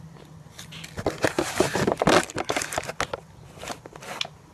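Handling noise as a handheld camera is set down and adjusted on a desk. It is rustling with scattered light clicks and knocks, busiest between about one and three seconds in, with the loudest knock a little past two seconds.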